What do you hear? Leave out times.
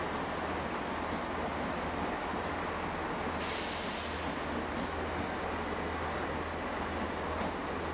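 Class 387 electric multiple unit running along the platform close by.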